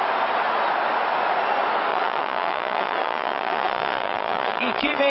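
Steady noise of a football stadium crowd in a TV match broadcast, with a man's commentary voice coming in near the end.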